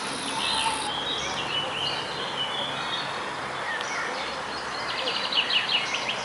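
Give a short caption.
Songbirds singing over a steady background hush.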